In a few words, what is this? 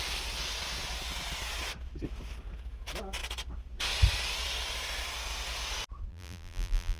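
spray can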